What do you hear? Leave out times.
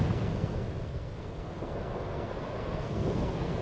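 Sea surf breaking on the shore in a continuous rush of swells.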